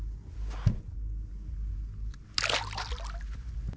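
Water splashing and sloshing, with a short loud burst of splashing about two and a half seconds in, over a steady low rumble and a single knock just under a second in.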